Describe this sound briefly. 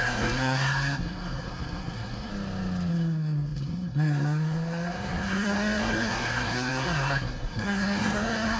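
Nissan 350Z's 3.5-litre V6 through a loud exhaust, repeatedly building revs and dropping back as the car speeds up and slows down in a run of stops to bed in new brake pads and rotors.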